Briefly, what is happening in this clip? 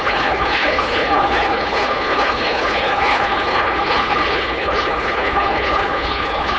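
Union Pacific Big Boy 4014 steam locomotive and its passenger cars running past at a distance.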